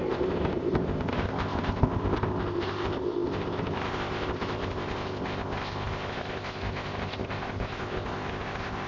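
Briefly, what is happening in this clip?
Motorcycle engine running at a steady cruise, its note drifting slightly up and down, under heavy wind noise buffeting the microphone.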